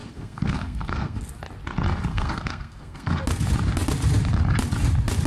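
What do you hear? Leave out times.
Fireworks display.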